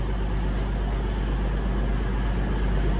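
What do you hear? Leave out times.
Diesel multiple-unit train engines idling at the platform: a steady low throb.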